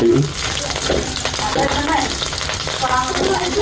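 A red paste frying in oil in a steel wok, sizzling as a metal spatula stirs it, with repeated scraping and clicking of the spatula against the pan.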